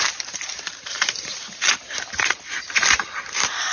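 Bark being torn off a young stringybark (gaḏayka) trunk by hand: faint crackling, then a run of sharp splitting cracks about every half second from about halfway through, the loudest a little after that.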